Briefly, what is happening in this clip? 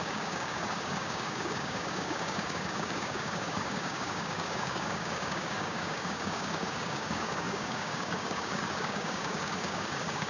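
Water of a partly frozen river with icicles running steadily, a constant even rush of flowing water.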